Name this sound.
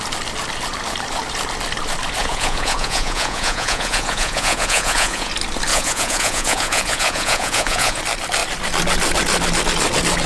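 water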